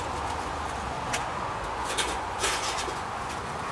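A few light clinks and knocks of thin steel shed profiles being lifted and shifted in their cardboard box, over a steady background rumble.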